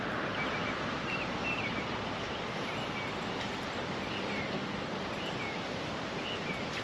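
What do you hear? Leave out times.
A steady outdoor wash of wind and water noise, with short, faint bird chirps scattered through it.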